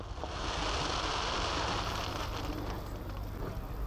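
Hiss of a firework shell's gold trailing stars burning out after the burst, swelling about a second in and slowly fading.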